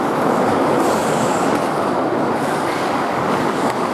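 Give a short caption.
Ice hockey skates gliding and scraping on the rink ice, with a few sharp clacks of sticks and puck, over a steady noise in the arena.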